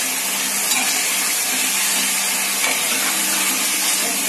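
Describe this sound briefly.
Chicken pieces sizzling steadily in hot oil in a metal kadhai, stirred with a perforated metal spatula that scrapes and knocks against the pan now and then.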